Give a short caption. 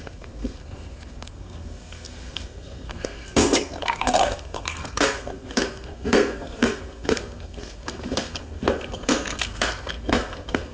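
Close-miked biting and crunchy chewing of colored spoon-shaped snacks.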